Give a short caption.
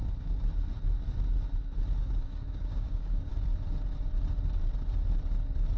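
Honda CRF250L's single-cylinder four-stroke engine under way.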